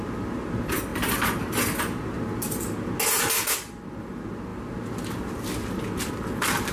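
Cloth rustling and the crinkle of a plastic chip bag as a towel bundle is unwrapped and the bag inside is handled, in short bursts, loudest about three seconds in.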